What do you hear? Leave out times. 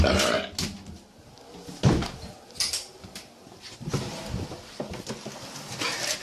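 Handling noise from a phone camera being moved about by hand: rustling and scraping against the body and clothing, with several knocks and clunks, in a small room.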